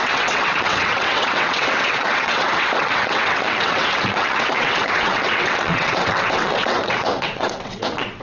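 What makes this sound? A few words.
applause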